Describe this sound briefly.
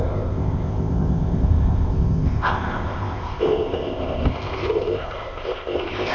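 Wolves snarling and growling over a deep rumble, in two stretches.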